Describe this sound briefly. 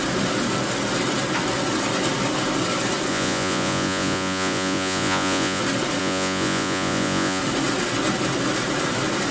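Pet grooming blow dryer running.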